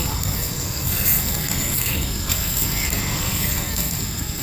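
Insects droning steadily at one high pitch, with a few short faint chirps scattered through.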